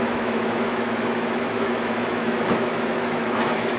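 Steady low machine hum, with a faint tap about two-thirds of the way through.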